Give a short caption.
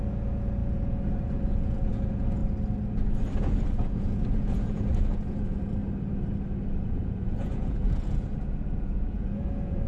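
MAN Lion's City A20 NL city bus heard from inside the passenger cabin while under way. The engine and drivetrain rise in pitch as the bus picks up speed.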